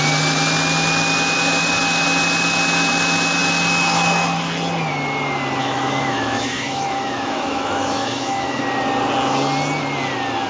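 Kirby G5 upright vacuum running with its air-driven zip brush on the hose. The brush's whine rises as it spins up, then holds steady. About four seconds in it turns quieter and wavers up and down in pitch as the brush slows and speeds up while it is worked.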